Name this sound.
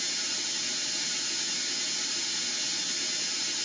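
machine coolant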